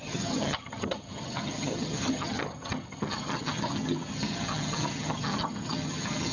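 Wire-mesh crab trap being handled, with short clicks and rattles of the wire, over a steady low hum.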